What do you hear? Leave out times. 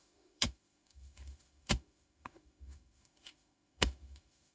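A digging stick, a metal blade bound to a wooden pole, jabbing and prying into dry, stony earth around a wild tuber.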